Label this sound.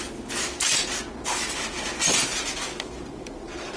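styrofoam packing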